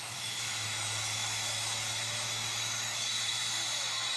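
UH-60 Black Hawk helicopter's turbines running at idle on the ground, a loud steady high-pitched whine over a rushing hiss, with a low steady hum from about a second in until shortly before the end.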